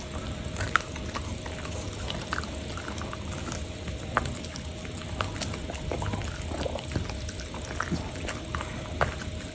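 A Shiba Inu gnawing an ear of corn: irregular crunches and clicks as kernels break between its teeth, with two sharper crunches near the end. A faint steady hum sits behind.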